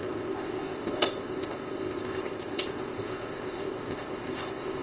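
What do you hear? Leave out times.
Soaked tapioca pearls scraped by hand off a ceramic plate into a stainless steel bowl, with soft rustling and a couple of single clinks.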